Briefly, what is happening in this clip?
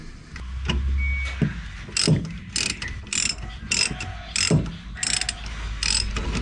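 Hand socket ratchet clicking, with metal tool clinks, as the rear brake caliper bolts of a VW Golf IV are loosened, a 15 mm open-end spanner holding the nut.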